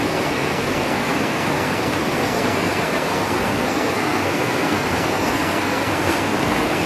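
Steady rush of a shallow river running over rocky rapids.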